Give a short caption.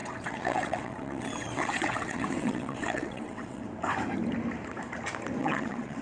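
A Rottweiler dog-paddling through pool water: soft, irregular splashing and lapping as its legs stroke under the surface.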